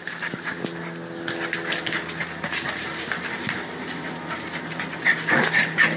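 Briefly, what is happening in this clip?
Three-month-old Welsh Corgi puppy playing on a tile floor: scattered sharp clicks and knocks from its claws and a plastic toy.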